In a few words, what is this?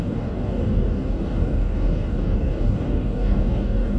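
car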